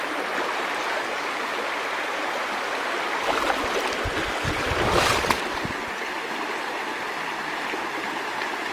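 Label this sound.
river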